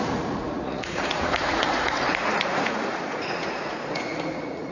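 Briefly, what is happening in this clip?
Badminton rally.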